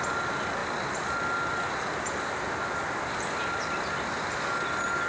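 Steady outdoor street ambience: an even rumble and hiss with no distinct events, a faint on-and-off steady tone, and scattered faint high chirps.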